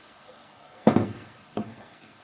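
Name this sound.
water pouring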